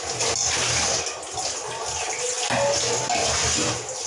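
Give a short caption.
Tap water running into a sink while stainless steel plates and pots are scrubbed and rinsed, with frequent clinks and clatters of metal dishware.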